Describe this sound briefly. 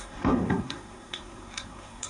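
Cooked crayfish being eaten: sucking and chewing at the shells, with many small clicks and cracks, and shells clattering as a hand picks through the pile.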